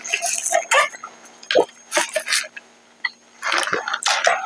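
Soda being sipped through a straw from a paper cup with ice: a string of short slurps, swallows and small clicks, then a longer slurp near the end.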